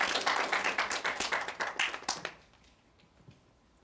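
A small audience clapping, the claps dense at first and dying away about two and a half seconds in.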